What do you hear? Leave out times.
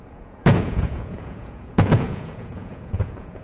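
Aerial firework shells bursting: about six sharp bangs at uneven intervals, each trailing off in a rolling echo, with smaller pops between them.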